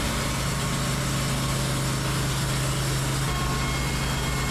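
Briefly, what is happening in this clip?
Wood-Mizer LT15 Wide portable band sawmill running with a steady engine hum, with a couple of knocks.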